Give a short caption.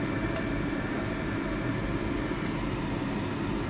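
Steady rushing kitchen hum, with a few sharp clicks of a metal ladle knocking a ceramic soup pot while stirring.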